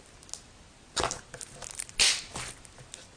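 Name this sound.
slime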